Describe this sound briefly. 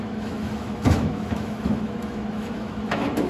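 Sheet-metal floor-pan patch being fitted and tack-welded into a car floor: scattered metal knocks and clunks over a steady low hum.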